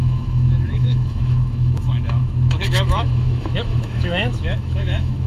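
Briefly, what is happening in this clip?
Sport-fishing boat's engine running with a steady low drone under way through choppy water.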